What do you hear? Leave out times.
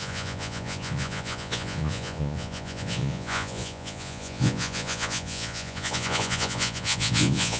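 A Scotch-Brite pad scrubbing fast back and forth on a GY6 scooter's aluminium cylinder head to polish off old deposits.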